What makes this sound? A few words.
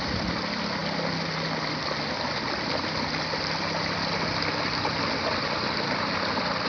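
stream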